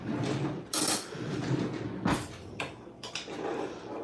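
Metal spoon clinking and scraping against a glass swing-top jar while scooping dry yeast. There are a few sharp clicks, the loudest about a second in and another just after two seconds.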